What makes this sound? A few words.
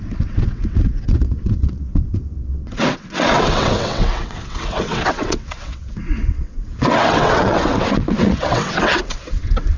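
snow shovel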